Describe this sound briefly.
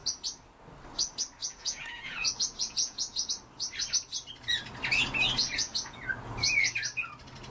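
Caged finches chirping and twittering: short, fast, high-pitched trills repeated again and again.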